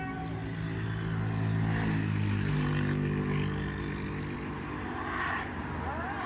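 A passing engine: a low hum that climbs in pitch and grows loudest about two seconds in, then fades.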